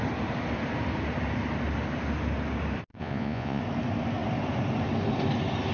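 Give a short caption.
A bus running, with steady engine and road noise.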